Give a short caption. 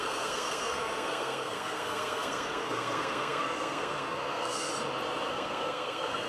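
Steady running of radio-controlled model construction vehicles, a Scania 8x4 dump truck among them, heard as a continuous engine-like drone and whine.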